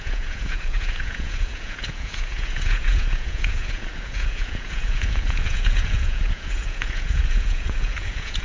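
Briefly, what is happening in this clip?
Diamondback Recoil 29er mountain bike rolling fast along a dirt singletrack, with tyre noise on the dirt and a scatter of rattles and clicks from the bike over bumps, under low wind rumble on the microphone.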